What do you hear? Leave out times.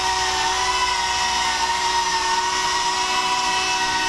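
Air-powered dual-action (DA) sander running steadily on fresh paint during wet sanding with fine paper, a high whine over a hiss, its pitch wavering slightly now and then.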